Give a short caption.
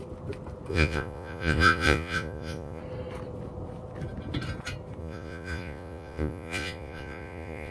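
Road traffic going by on an interstate highway.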